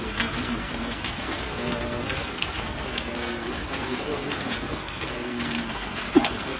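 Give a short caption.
Outdoor football-pitch ambience with distant voices and several short, low held cooing tones.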